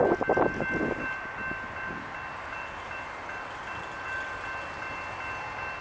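Railroad grade-crossing warning bells ringing steadily, signalling an approaching train. A short burst of louder rustling noise comes first.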